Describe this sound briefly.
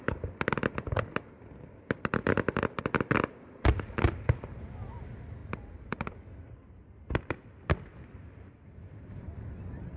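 Aerial fireworks: separate booming shell bursts.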